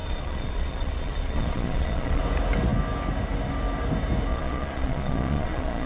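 Diesel locomotives running with a steady low engine drone as they move slowly through the yard. A short tone repeats about every three-quarters of a second from about two and a half seconds in.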